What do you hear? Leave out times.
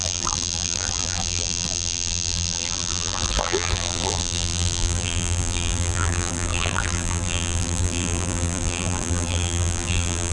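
Kayak paddle strokes: the blade dipping and dripping water in scattered small splashes, over a steady low rumble and a steady high hiss.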